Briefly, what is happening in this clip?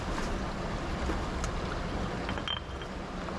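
A shallow, fast river rushing steadily over rocks, with a few short, sharp knocks scattered through it.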